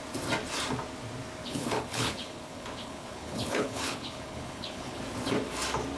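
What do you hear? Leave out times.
Chef's knife slicing wiener sausages.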